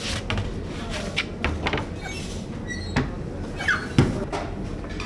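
Clatter of a baker working flatbreads in a deck oven: a series of sharp knocks with a few brief squeaky scrapes from the wooden peel and hands against the oven and counter, over a steady low kitchen hum.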